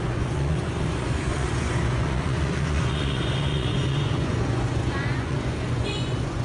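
Street traffic, a steady low rumble, with a few brief higher tones around the middle and near the end.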